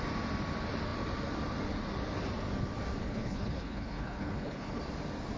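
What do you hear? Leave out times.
Indian Railways LHB passenger coaches rolling slowly past on departure, a steady rumbling run with a droning hum from the luggage-brake-and-generator car's diesel generator set.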